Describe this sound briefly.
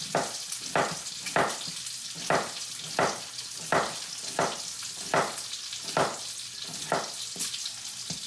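Chef's knife slicing cucumbers on a cutting board.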